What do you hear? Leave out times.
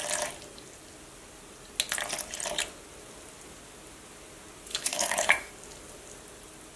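Water poured from a plastic bottle into a glass jar of flour and sourdough starter, splashing in three short spurts.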